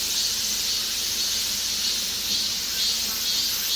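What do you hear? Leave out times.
Steady chorus of insects shrilling, a rapid high-pitched pulsing that carries on without a break.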